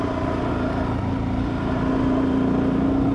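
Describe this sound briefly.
Suzuki motorcycle engine pulling away and accelerating.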